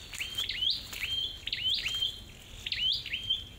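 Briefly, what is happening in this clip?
Scarlet-backed flowerpecker calls.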